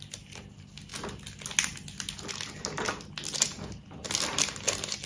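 Foil wrapper of a Pokémon trading-card booster pack crinkling in short, irregular crackles as hands tug at it, trying to tear it open.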